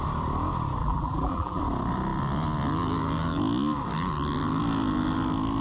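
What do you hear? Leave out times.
Motocross dirt bike engine, heard from the bike being ridden, revving up and down again and again as the rider accelerates, shifts and backs off around the track.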